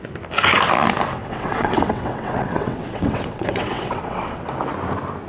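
Paper rustling as a page of a hardcover picture book is turned and the book is handled, loudest about half a second in, then fainter rustles.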